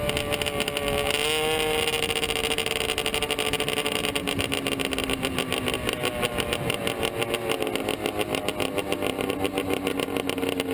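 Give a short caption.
Modified wheelstanding golf cart engines running, their pitch drifting up and down.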